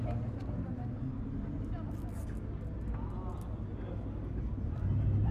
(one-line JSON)
{"title": "Berlin, Möbel Olfe - möbel olfe, friday night", "date": "2009-05-29 22:00:00", "description": "29.05.2009 vor dem club möbel olfe, frau klebt plakate, folklore-band probt im hintergrund\nin front of pub möbel olfe, woman sticks a bill, folk band rehearsal in the background", "latitude": "52.50", "longitude": "13.42", "altitude": "40", "timezone": "Europe/Berlin"}